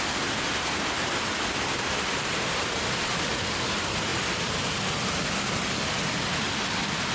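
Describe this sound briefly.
Steady rushing of a waterfall pouring down over rock.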